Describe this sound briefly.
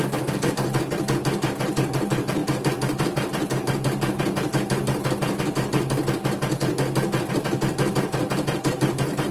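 CNY E900 computerized embroidery machine stitching a design. A rapid, even run of needle strokes sits over a steady motor hum.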